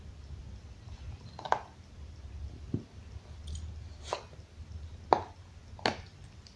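A dog gnawing on a bone: about five sharp crunching clicks a second or so apart, over a low hum.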